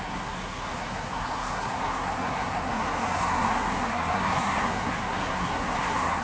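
Ford 6.7-litre Power Stroke turbo-diesel V8 idling steadily, heard from inside the cab. A soft rushing sound builds from about a second in and fades near the end.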